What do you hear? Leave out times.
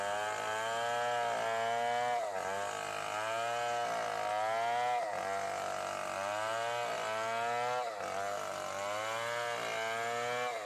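Stihl MS 381 two-stroke chainsaw cutting a coconut palm trunk.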